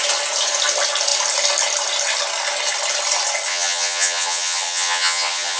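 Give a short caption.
Used engine oil draining from the oil pan of a Seat 1.6 MPI engine, a thin stream pouring steadily into a container below.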